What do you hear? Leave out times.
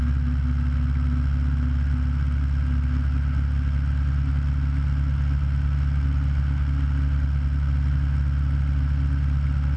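Aeronca light aircraft's engine and propeller running steadily in flight, a constant low drone that holds the same pitch throughout.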